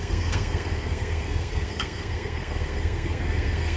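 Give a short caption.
Diesel engine of a loaded dump truck labouring in soft sand, rising in repeated surges as it strains to move.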